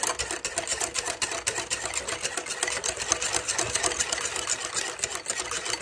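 Wire whisk beating thick semolina (rava) idli batter in a steel bowl, its wires ticking rapidly and steadily against the bowl as the curd lumps are worked out.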